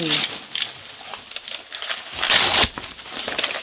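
A mailed package being opened by hand: its wrapping crinkles and crackles irregularly, with one loud tear about two and a half seconds in.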